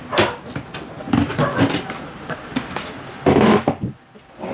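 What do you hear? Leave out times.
Metal latches of an aluminium-edged rack flight case clicking open, and its lid and panels knocking and rattling as they are handled.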